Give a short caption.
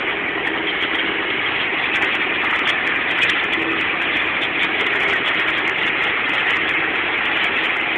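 John Deere 6930 tractor's six-cylinder diesel engine running steadily under ploughing load, heard from inside the cab.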